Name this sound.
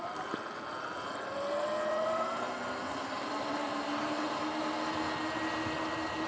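electric motorbike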